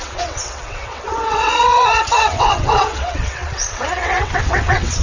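Chickens clucking in short curved calls over a steady low wind rumble, with one longer drawn-out call from about one to three seconds in that breaks up at its end.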